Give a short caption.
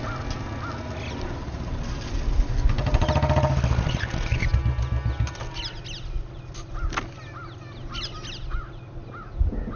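Rural outdoor ambience.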